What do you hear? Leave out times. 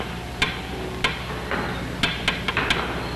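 Sharp knocks struck on metal in quick groups of two to four, repeated irregularly, like rapping on a ship's hull to signal to those inside.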